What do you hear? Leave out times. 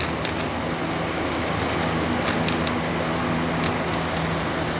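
A Shih Tzu chewing and gnawing a plastic snack packet.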